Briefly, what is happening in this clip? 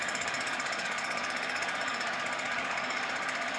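Milling machine spinning a 25 cm flycutter with a single ceramic insert at about 1040 rpm, taking a shallow face cut across mild steel: a loud, steady, rattling cutting noise over the spindle and gear drive.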